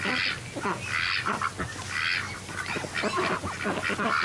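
Domestic ducks and geese calling in short honks and quacks. A swishing rustle comes about once a second and is the loudest sound.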